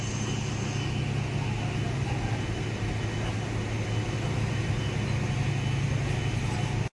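Diesel engine of a port terminal tractor hauling a container trailer past, a steady low engine drone over a broad rumble. The sound drops out for a moment near the end.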